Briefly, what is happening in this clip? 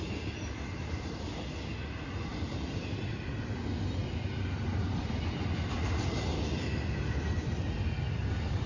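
Florida East Coast freight train's double-stack intermodal well cars rolling past close by: a steady heavy rumble of steel wheels on rail.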